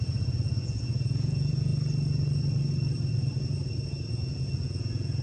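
A steady low engine drone that swells a little about a second in, under a constant high-pitched whine.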